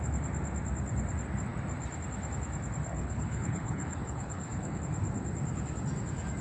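Thunderstorm ambience: a steady low rumble under an even hiss of wind and rain, with no sharp cracks.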